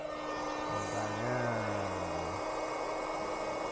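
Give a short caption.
Small electric air pump running steadily while it inflates a vinyl inflatable pool toy: a constant hum under an even rush of air. Filling is slow.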